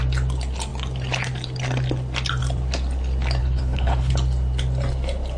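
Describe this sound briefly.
Close-miked chewing and biting of spicy rabokki: chewy rice cakes and ramen noodles, with many small wet mouth clicks and smacks, over a steady low hum.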